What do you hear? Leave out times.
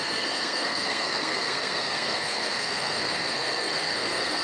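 Steady chorus of insects, a continuous high trill with a fast pulse at the top, over an even background hiss.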